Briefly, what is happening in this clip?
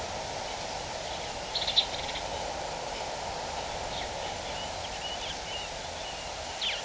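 Outdoor ambience at a bush waterhole: scattered short, high bird calls come and go at irregular moments over a steady background hiss.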